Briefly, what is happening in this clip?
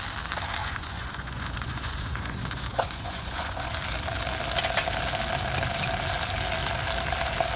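Bacon rashers sizzling steadily in a small camping frying pan over a solid fuel block, with a few light clicks and scrapes as a spatula turns them.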